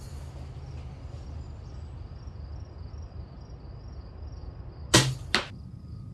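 Daisy Red Ryder spring-powered BB gun firing once about four and a half seconds in: a sharp snap, followed a fraction of a second later by a second, quieter click.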